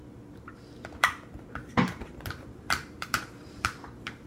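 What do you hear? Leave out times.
A plastic spoon clicking and scraping against a plastic baby bowl as food is scooped out.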